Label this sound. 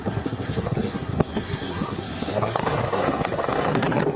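car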